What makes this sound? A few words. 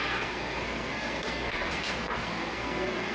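metal tools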